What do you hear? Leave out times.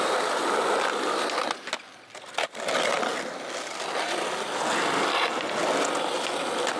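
Skateboard wheels rolling over smooth concrete, a steady rolling noise broken now and then by sharp clacks of the board.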